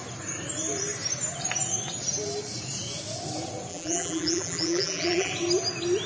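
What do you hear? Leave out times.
Birds calling: a busy run of short high chirps and sweeping notes.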